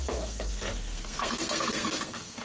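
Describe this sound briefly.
Wooden spoon stirring and scraping a bean and lentil mixture in a metal frying pan, with sizzling and pans clattering on a gas range.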